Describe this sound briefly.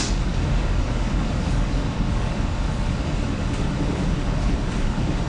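Steady low rumble and rushing noise of a cargo ship under way in a rough sea.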